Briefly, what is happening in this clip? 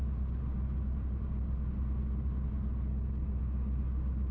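MAN TGX truck cruising at steady speed, heard from inside the cab: a continuous deep diesel engine drone with road and tyre rumble, unchanging throughout.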